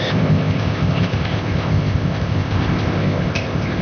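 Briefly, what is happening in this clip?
Twin outboard motors on a centre-console boat running steadily at low speed as the boat powers away from the dock, a low even rumble.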